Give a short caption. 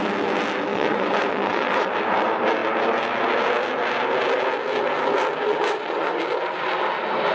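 Eurofighter Typhoon's twin Eurojet EJ200 turbofans heard from the ground during a display flight: loud, continuous jet noise with tones that slowly bend in pitch as the aircraft moves across the sky.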